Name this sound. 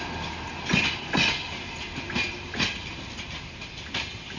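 train wheels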